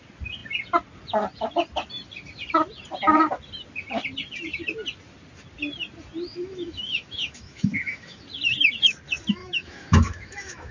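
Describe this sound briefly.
Chickens clucking on and off, with scattered knocks and clatter of metal pots being handled and a few heavier thumps.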